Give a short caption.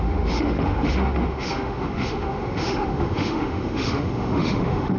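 W.G. Bagnall 0-4-0ST saddle-tank steam locomotive moving slowly.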